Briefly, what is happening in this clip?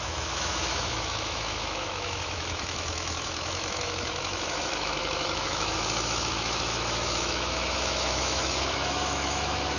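Belarus 510 tractor's diesel engine running steadily under heavy load in third gear, pulling a fully laden trolley of grain sacks.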